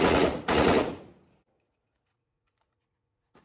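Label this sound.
rifle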